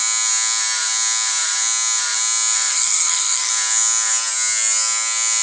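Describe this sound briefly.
Small Wahl electric hair clipper running steadily, buzzing at an even pitch as it cuts short hair at the nape. Its pitch sags slightly now and then as the blades take up hair.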